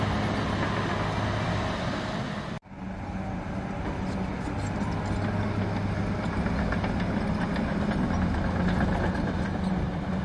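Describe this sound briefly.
Fiat Kobelko FL145 crawler loader's diesel engine running under load as it levels soil, its pitch stepping up and down with the work.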